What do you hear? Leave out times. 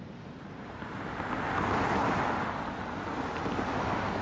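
A car driving past.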